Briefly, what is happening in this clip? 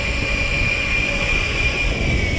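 Gaui X5 electric RC helicopter hovering low and setting down.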